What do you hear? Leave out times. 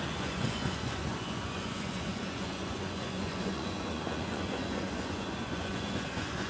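Freight cars rolling past at close range: steel wheels running on the rails with a steady rumble and clatter.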